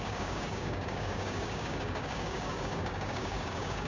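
DTF printer printing onto PET film: a steady mechanical running noise from the moving print carriage, its hiss dipping briefly about once a second with each carriage pass.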